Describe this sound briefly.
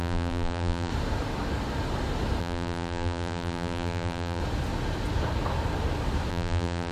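Steady background noise with a low hum.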